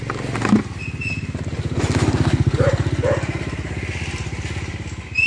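Motorbike engine running with a steady low putter; it grows louder about two seconds in and eases off near the end.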